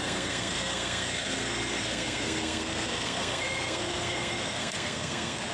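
Steady background hiss, with one sharp click about four and a half seconds in and a fainter one near the end, from a pocketknife screwdriver working a small screw into a steamer tray's handle.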